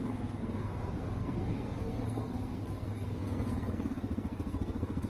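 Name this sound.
motorcycle engine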